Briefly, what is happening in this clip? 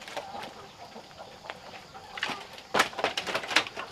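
Chickens clucking.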